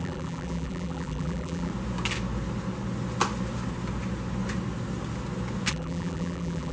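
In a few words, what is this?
cards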